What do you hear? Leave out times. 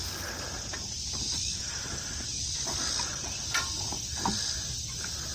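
Steady high buzzing of insects in a summer field.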